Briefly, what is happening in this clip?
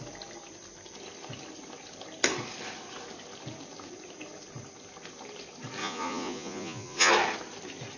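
A ladle moving through thick chicken gravy in a metal kadai: soft wet sloshing and scraping.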